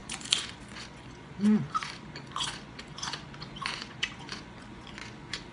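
Crispy deep-fried pork hock skin (lechon kawali crackling) crunching as it is bitten and chewed, a quick run of sharp, irregular crackles.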